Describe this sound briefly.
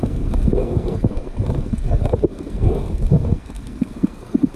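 Muffled underwater sound picked up by a submerged camera.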